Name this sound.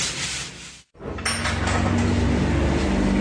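sanding block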